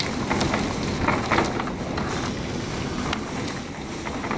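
Hurricane wind and rain: a loud, steady rush broken by frequent short gusting surges.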